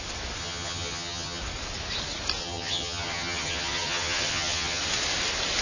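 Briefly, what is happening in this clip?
Outdoor nature ambience: a steady rushing hiss with occasional short bird chirps.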